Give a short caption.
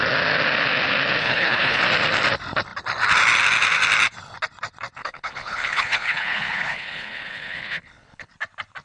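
Badger vocalizing.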